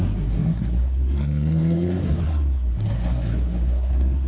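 Honda Civic Si's four-cylinder engine heard from inside the cabin, pulling away from a stop. The revs climb, drop sharply a little over two seconds in at a gear change, then climb again.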